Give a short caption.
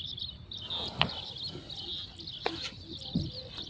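Birds chirping without a break, a dense run of quick high notes.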